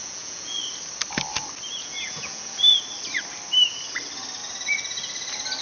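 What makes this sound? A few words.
birds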